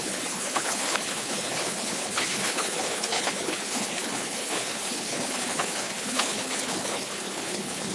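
Steady rain falling on creek water and the surrounding foliage: an even hiss flecked with sharp taps of drops landing close by.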